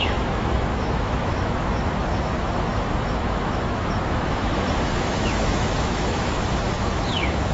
Jinning Township, Kinmen County - Wind and the woods
Birds singing, Wind, In the woods
Zoom H2n MS+XY